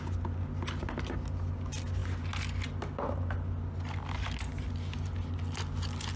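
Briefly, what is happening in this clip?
Plastic MD tech KB-210M wired keyboard being handled and shifted about on a plastic bag: scattered light clicks and knocks, a few sharper ones, with faint crinkling, over a steady low hum.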